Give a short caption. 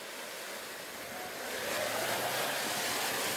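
Lada Niva off-roader ploughing through a shallow river ford, water splashing and rushing around its wheels while its engine pulls under load.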